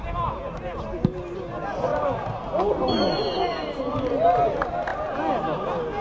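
Overlapping voices of players and spectators calling out during a football match, with a couple of sharp thuds of the ball being kicked.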